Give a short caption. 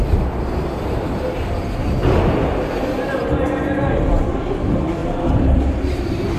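Mountain bike rolling fast over plywood skatepark ramps: a steady rumble of tyres on wood and air rushing over the handlebar-mounted camera.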